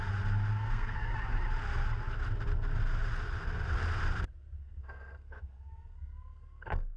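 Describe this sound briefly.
BMW E36 Compact's 2.8-litre straight-six driven hard on track, heard through heavy wind buffeting on an outside-mounted microphone.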